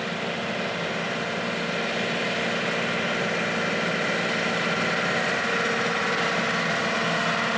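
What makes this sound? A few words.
sprayer engine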